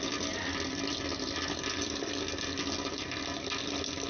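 Tap water running in a thin stream into a stainless steel sink, splashing steadily over a wet hand and coin.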